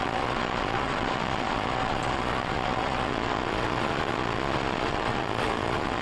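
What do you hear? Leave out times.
Paseco PWA-3300 window air conditioner running in cooling mode: a steady rush of fan air over a low hum, with a few steady tones.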